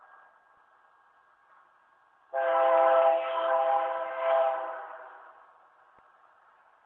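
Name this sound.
train horn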